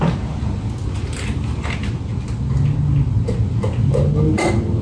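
Scattered light metallic clicks and taps of hand tools on engine parts, working the throttle cable bracket at the intake manifold, with one sharper click about four and a half seconds in, over a low steady hum.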